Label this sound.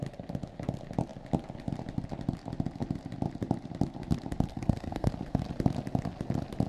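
tapping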